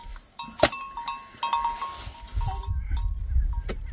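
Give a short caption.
Small bells on a grazing flock of goats and sheep clinking irregularly.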